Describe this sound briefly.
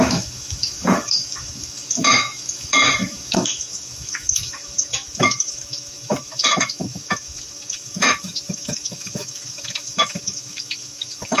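Panko-breaded chicken of the woods mushroom pieces shallow-frying in hot oil in a medium cast iron skillet: a steady high sizzle with irregular crackling pops throughout.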